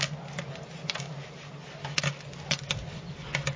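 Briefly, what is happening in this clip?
Popcorn kernels beginning to pop in a Jiffy Pop foil pan held over a wood fire: sharp, sporadic pops at irregular intervals.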